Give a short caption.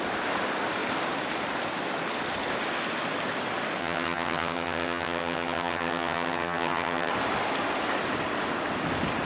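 Acidic hot spring pool churning and splashing: a steady rush of agitated water.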